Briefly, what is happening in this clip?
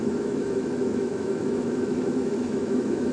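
Torpedo heater (forced-air shop heater) running with a steady, even noise.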